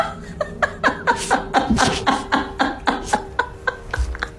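A woman's stifled, breathy laughter: a rapid run of short puffs of breath, about three or four a second.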